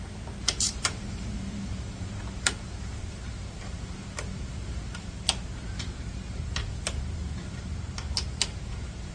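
Hand socket ratchet clicking in short, irregular runs of single ticks while backing out the 10 mm pressure plate bolts on a Harley clutch, over a faint low steady hum.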